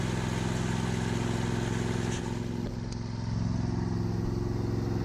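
Huskee (MTD) lawn tractor's 22 horsepower Briggs & Stratton V-twin engine running steadily after a jump start, its level dipping briefly about two and a half seconds in.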